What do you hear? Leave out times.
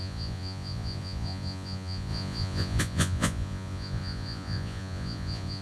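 Insects trilling in a steady, fast high pulse, with a few sharp double claps.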